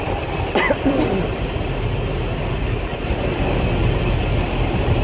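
Tour tram idling with a steady low rumble, and one short sharp sound about a second in.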